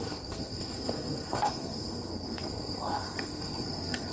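Crickets chirping steadily in a high, even tone, with one sharp clink of cookware about one and a half seconds in.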